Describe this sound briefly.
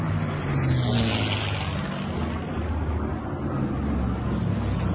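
Propeller airplane's piston engine passing low overhead, its pitch falling as it goes by.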